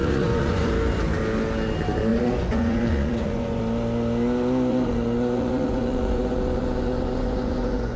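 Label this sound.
snowmobile engine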